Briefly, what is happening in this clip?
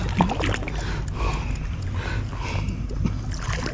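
Light splashing of water with scattered knocks and scuffs as a hooked smallmouth bass is reached for and landed by hand at the water's edge.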